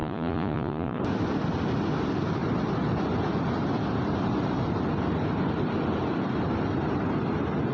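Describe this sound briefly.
Muddy floodwater rushing through the open spillway gates of a dam in a steady, unbroken torrent, the dam releasing water at high flood discharge.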